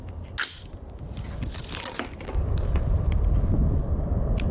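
A few sharp metallic clicks from handling a Colt LE6940 AR-15-type carbine: one about half a second in, a quick cluster around two seconds, another near the end. About halfway through, a loud low rumble comes in and stays.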